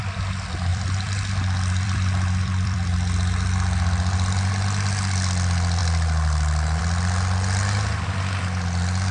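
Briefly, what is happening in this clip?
Farmall 560 tractor's six-cylinder engine running steadily under load while pulling a plow through the soil. Its pitch sags and recovers a couple of times as the engine lugs.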